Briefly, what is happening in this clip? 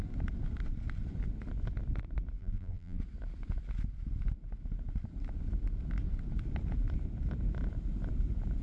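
A few clicks and knocks as the skier sets off.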